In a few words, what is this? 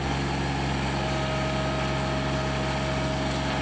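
tractor engine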